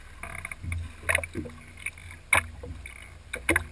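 Water splashing beside a fishing boat as a snagged bighead carp is brought to the landing net, with three sharp splashes about a second apart over a steady low rumble.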